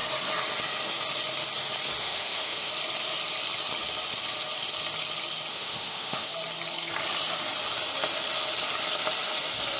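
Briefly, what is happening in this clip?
Pork steak slices frying in hot oil in a stainless steel pot: a loud, steady sizzle that starts suddenly as the first slice goes in.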